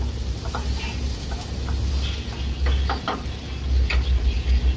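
Diced carrots, green beans and onion sizzling in oil in a metal pan on a gas stove, being lightly fried so they stay crunchy. A steady low hum runs underneath, with a few light clicks scattered through.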